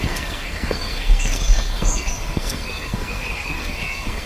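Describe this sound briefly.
Several birds singing and chirping from the trees.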